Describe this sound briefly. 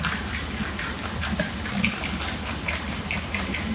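Rabbits chewing and tearing leafy greens: quick, irregular crisp crunches and rustles of stems and leaves, with a steady high-pitched whine underneath.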